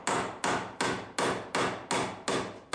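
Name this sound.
hammer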